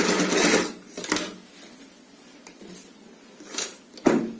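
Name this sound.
sewing machine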